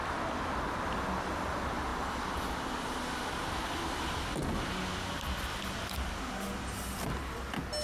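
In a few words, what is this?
car door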